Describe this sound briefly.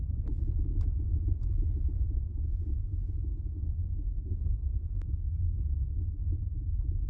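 Honda Element driving slowly on a gravel road, heard from inside the cabin: a steady low rumble of engine and tyres.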